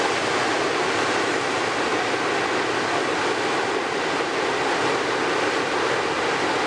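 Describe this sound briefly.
Loaded Rhine inland cargo vessel passing close by: a steady rush of water along its hull and bow wave, mixed with the low drone of its ship's diesel.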